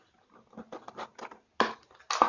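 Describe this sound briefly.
A small cardboard box being opened and handled while a fidget cube is taken out of it: irregular rustling and scraping of cardboard.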